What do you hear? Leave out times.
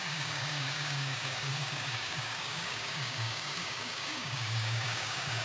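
Beef cubes and spice paste frying in a wok: a steady sizzle under a constant low hum, with a wooden spatula stirring through the pan.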